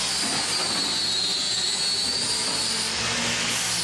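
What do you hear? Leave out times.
Machinery in an engineering workshop with a hydraulic press brake in use, running steadily: a loud rushing noise with a high whine that wavers up and down in pitch.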